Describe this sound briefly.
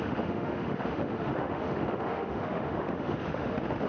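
Wind rushing over the camera microphone on a moving motorcycle, a steady loud roar with the Yamaha YBR 125's single-cylinder engine and road noise running underneath.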